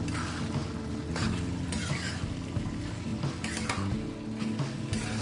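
Mutton kheema frying and sizzling in a kadai over a high flame, stirred with a steel spatula that scrapes across the pan in irregular strokes, about one a second. This is the dry-fry stage: the water has cooked off and the oil has come out of the mince.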